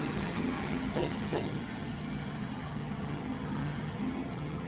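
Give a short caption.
East Midlands Railway Class 170 Turbostar diesel multiple unit running along the platform: a steady drone from its underfloor diesel engines, with wheel and rail noise.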